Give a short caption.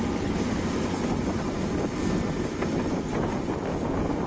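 Komatsu D155A bulldozer's diesel engine running under load as the machine pushes and spreads dirt, with a dense, steady mechanical din.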